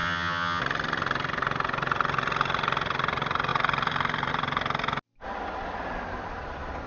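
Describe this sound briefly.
Honda Africa Twin motorcycle engine running steadily.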